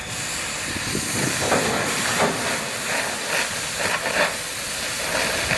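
Gas cutting torch hissing as its flame and oxygen jet cut through rusted steel hull plate, growing louder about a second in, with irregular crackles.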